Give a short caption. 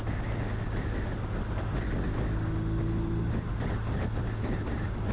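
A steady low engine drone with a constant pitch, with wind noise on the microphone.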